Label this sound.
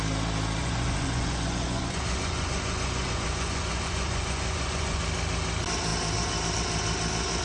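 motorcycle engine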